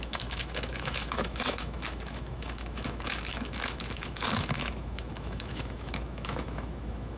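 Plastic wrapper of a trading-card fat pack being torn open and crinkled, in irregular crackling bursts that die away near the end.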